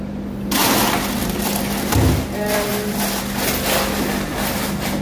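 Room noise with a steady low hum and one sharp, loud knock about two seconds in.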